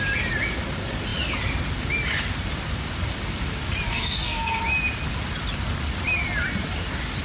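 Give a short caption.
Birds calling in short, scattered whistles and chirps that glide up and down, over a steady rush of flowing stream water.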